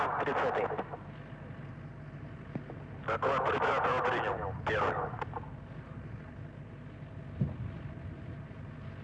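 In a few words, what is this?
pad ambience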